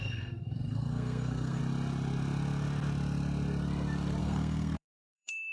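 Motor scooter engine idling close by, cutting off abruptly about five seconds in. Shortly after, a single bright ding rings out and fades.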